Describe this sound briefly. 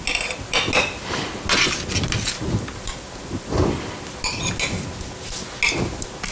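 Metal serving tongs and a spoon faintly clinking and scraping against a perforated stainless-steel steam-oven tray, in irregular light clicks, as steamed vegetables are lifted out onto a plate.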